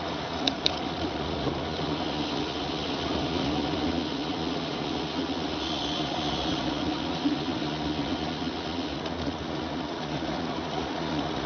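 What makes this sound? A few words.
wind noise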